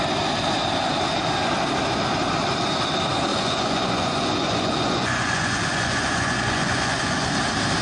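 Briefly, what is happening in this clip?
F-35A fighters' Pratt & Whitney F135 turbofan engines running on the ground, a loud steady jet whine with a high tone over a broad rush.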